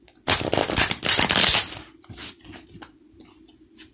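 A deck of tarot cards being shuffled: a quick run of rapid crackling card flicks starting about half a second in and lasting about a second and a half, followed by a few soft taps.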